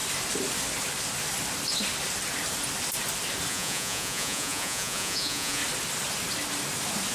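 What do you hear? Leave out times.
Steady rain falling, an even hiss throughout.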